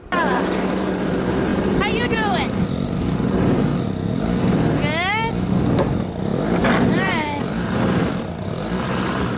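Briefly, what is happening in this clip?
Small-engine snowblower running steadily.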